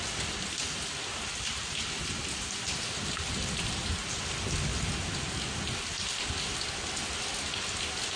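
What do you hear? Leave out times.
Heavy rain pouring steadily, with scattered sharp drop ticks.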